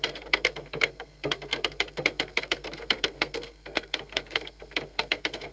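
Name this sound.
typing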